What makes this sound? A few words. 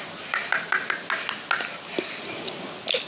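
mouth clicks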